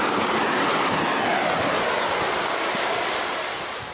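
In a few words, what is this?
ocean waves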